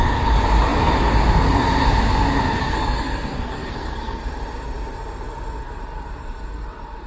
tunneltje station de Vink
station de Vink, aankomst sprinter
trainstation de Vink, arrival stoptrain
Voorschoten, The Netherlands